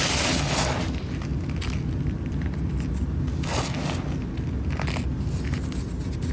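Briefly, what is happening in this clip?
Dry, crunchy sand crumbled and poured by hand onto a mound.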